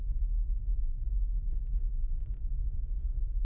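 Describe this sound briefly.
Steady low rumble of a car's engine and tyres, heard from inside the cabin while driving on a rough rural road, with scattered short knocks.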